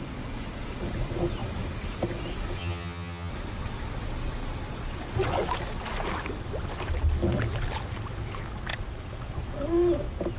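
Water lapping and moving around a kayak on a river, with a cluster of splashes and knocks against the boat about halfway through and a short squeak near the end.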